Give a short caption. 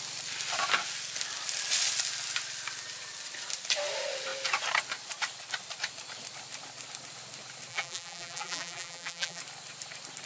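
Food sizzling and crackling over heat, with many small pops.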